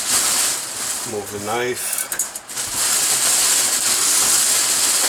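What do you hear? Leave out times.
Plastic bag and cardboard packaging rustling and crinkling as a heavy boxed statue is pulled out of its shipping box. The crinkling is continuous.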